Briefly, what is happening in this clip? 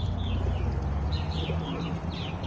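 Birds chirping.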